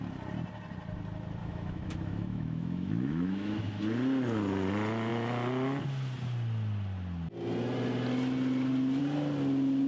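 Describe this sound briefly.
Off-road 4x4's engine revving up and down again and again as it churns through deep mud with its wheels throwing up spray.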